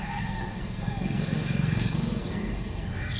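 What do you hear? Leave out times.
Domestic fowl calling.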